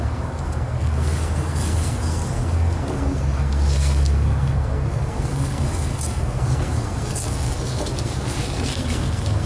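Freshly cut long grass rustling as handfuls are laid out over a rifle on a plastic sheet: a string of short, crisp rustles over a steady low rumble.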